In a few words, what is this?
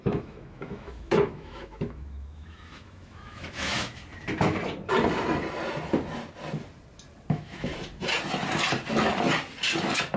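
wood rubbing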